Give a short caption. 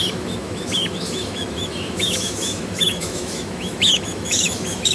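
Budgies chirping.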